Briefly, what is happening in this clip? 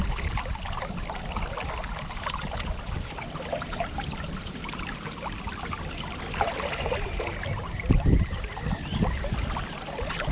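Creek water running over rocks, a steady rushing hiss, with irregular low rumbles and knocks on the microphone.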